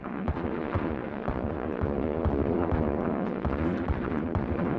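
Anti-aircraft guns firing: a rapid, irregular series of sharp shots, roughly two a second, over a continuous rumble of more distant fire.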